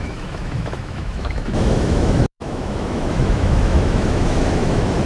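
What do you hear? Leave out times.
Storm ambience.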